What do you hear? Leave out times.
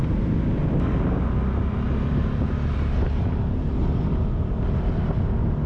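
Motor scooter running at riding speed, its engine and road and wind noise steady and loud.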